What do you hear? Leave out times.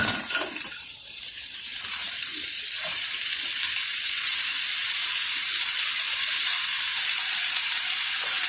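Diced onion frying in melted butter in a non-stick frying pan.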